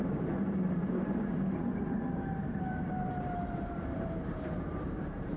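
Tram running on its rails, heard from inside the driver's cab: a steady rumble with a motor whine that slowly falls in pitch.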